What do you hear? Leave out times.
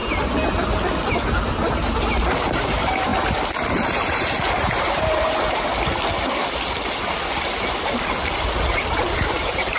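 Flock of mallards quacking on a flowing stream.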